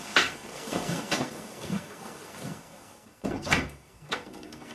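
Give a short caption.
Wooden furniture being handled: knocks and scrapes of a desk and chair.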